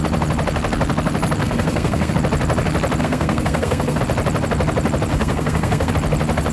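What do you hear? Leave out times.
Multirotor drone's propellers whirring steadily and loudly, a rapid flutter over a steady hum.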